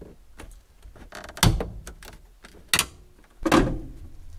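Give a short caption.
About half a dozen sharp clicks and knocks of parts being fitted into a pickup's plastic dashboard: the radio slid and seated into its slot, with handling rustle between.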